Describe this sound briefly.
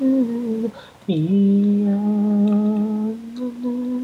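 Unaccompanied solo singing voice, an isolated a cappella vocal track with no instruments.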